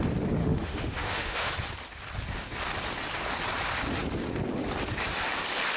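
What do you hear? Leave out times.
Wind rushing and buffeting on the camera microphone during a ski run downhill, mixed with the hiss of skis sliding over packed snow. The rush is steady.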